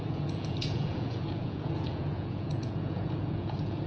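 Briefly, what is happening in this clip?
Steady low mechanical hum, like an engine or machine running, with a few faint light clicks over it.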